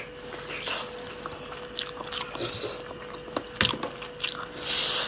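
Close-up mouth sounds of a person eating braised chicken wings: irregular biting, chewing and finger-sucking with short wet clicks. A faint steady hum runs underneath.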